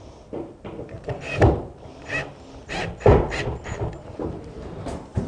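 Irregular knocks and thumps from handling particleboard cupboard panels, the loudest about three seconds in, with lighter taps as locating pins and cam locks are set into the panel's pre-drilled holes.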